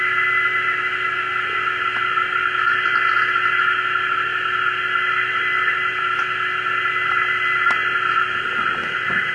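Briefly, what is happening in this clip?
Shortwave receiver audio of the JMH Tokyo HF radiofax broadcast on 13988 kHz: steady hiss narrowed by a DSP audio filter to a band around 1.5–3 kHz, with faint steady fax tones in it. The signal is well in the noise under very marginal propagation.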